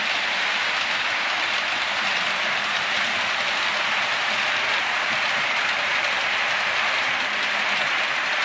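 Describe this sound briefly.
Model trains running on the layout's track.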